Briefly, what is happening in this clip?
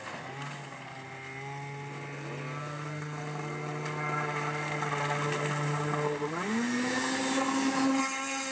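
Snowmobile engines running at high revs as the machines skip across open water: a high steady engine note.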